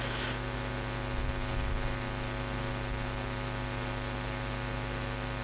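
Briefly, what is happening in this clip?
Steady electrical mains hum on the recording.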